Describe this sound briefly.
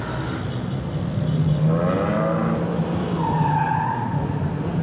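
Engines of off-road vehicles running steadily as a convoy passes.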